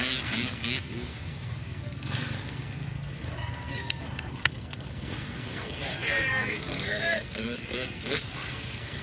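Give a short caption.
Small youth dirt bike engine running steadily as it is ridden around, with people talking in the background.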